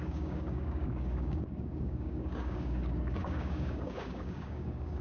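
Small boat's engine running steadily with a low rumble, with wind noise on the microphone.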